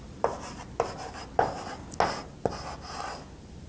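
Chalk writing on a blackboard: about five short, sharp taps of the chalk against the board, roughly one every half second, then a softer scratch of chalk a little after three seconds in.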